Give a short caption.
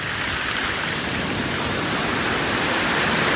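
Small waves of a calm sea washing up a pebble beach.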